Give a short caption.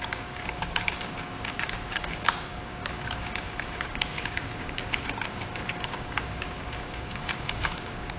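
Computer keyboard being typed on: irregular runs of key clicks, with a steady faint hum underneath.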